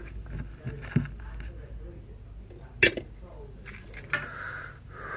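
Loose plastic Lego pieces clicking against each other and the tabletop as they are searched through by hand, with one sharp click about two and a half seconds in. A soft breathy hiss follows near the end.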